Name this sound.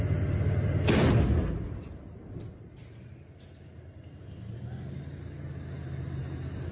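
tank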